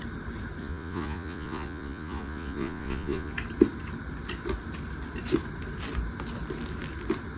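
Soft, irregular clicks and taps from handling and eating a convenience-store bento, with the sharpest tap about three and a half seconds in.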